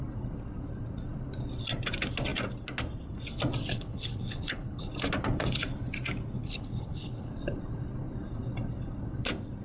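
Thin clear plastic transparency sheet crinkling and crackling as it is flexed and peeled off a soft oval of polymer clay: a run of irregular crackles over several seconds, then two lone clicks near the end.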